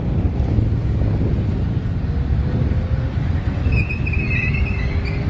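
Ford XG ute's 460 cubic-inch V8 idling, a steady low rumble from its twin rear exhaust pipes.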